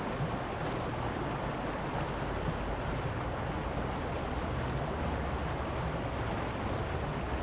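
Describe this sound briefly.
Fast glacial meltwater stream rushing steadily over rocks.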